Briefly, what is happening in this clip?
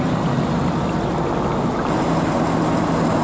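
Heavy diesel truck engines running steadily, heard over a few abrupt cuts.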